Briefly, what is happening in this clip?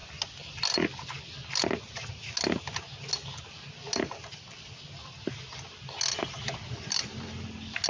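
Ratchet of a 7mm socket wrench clicking as it works a terminal screw on a distributor-mounted ignition coil.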